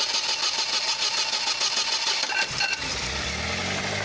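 VAZ-2101 1.2-litre carburetted four-cylinder engine being cranked over by its starter on the choke, turning over rapidly for under three seconds, then catching and running steadily.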